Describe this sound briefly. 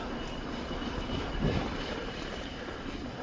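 Mountain bike rolling fast down a dirt trail: continuous rumble of tyres and rattle of the bike, with frequent knocks as it hits bumps.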